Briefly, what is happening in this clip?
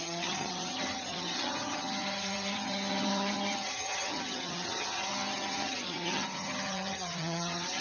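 Petrol brush cutter running at high revs while cutting grass.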